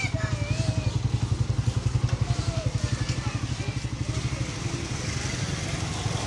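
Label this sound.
motorcycle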